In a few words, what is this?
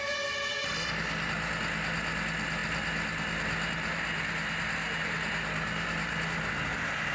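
fire engine siren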